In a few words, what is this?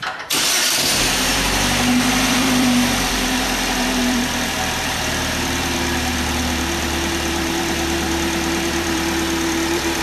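car engine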